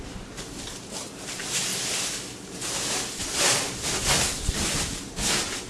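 Rustling and swishing of plastic wrapping in uneven bursts while a plastic-wrapped flat-screen TV is handled, with a short low knock about five seconds in.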